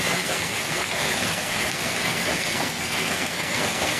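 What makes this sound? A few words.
hail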